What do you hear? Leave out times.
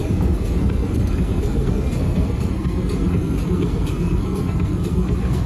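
A car driving.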